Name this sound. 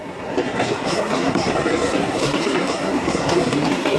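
train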